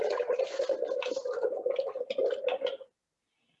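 Paintbrush swished hard in a glass jar of rinse water: steady sloshing with quick clicks, cutting off suddenly about three seconds in.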